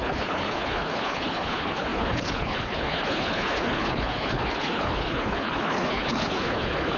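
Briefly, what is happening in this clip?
Whitewater rapids rushing and splashing around a kayak running them, heard close at water level, with gusts of wind buffeting the microphone.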